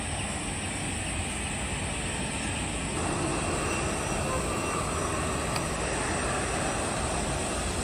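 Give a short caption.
Airliner engine noise, a steady rumble.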